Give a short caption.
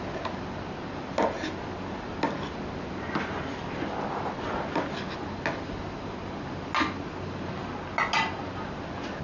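Kitchen dishes and utensils clinking and knocking now and then: about eight sharp, separate clinks at irregular intervals, over a low steady background.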